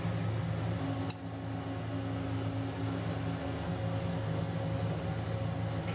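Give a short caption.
Steady hum of running kitchen machinery: a low drone with a couple of higher held tones, with a few light clicks and taps on top.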